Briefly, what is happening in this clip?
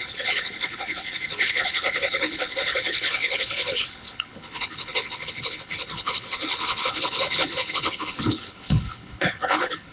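Yellow coloured pencil scratching on paper in quick back-and-forth colouring strokes, faint, breaking off briefly a few times.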